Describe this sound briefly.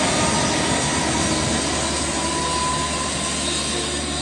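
Merseyrail electric multiple unit pulling out of a station, its traction motors whining with a steadily rising pitch as it gathers speed, the sound fading as the train draws away.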